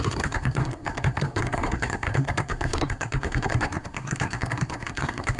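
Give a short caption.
Fast, continuous typing on a MelGeek Pixel LEGO-built mechanical keyboard fitted with blue switches: a rapid, unbroken run of sharp, clicky keystrokes.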